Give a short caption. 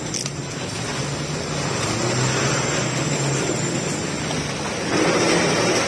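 Car engine running and accelerating, heard from inside a moving car.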